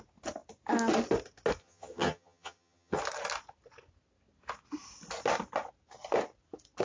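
Small plastic fidget toys and squishies being rummaged through by hand: scattered clicks, clatters and rustles with short gaps between them.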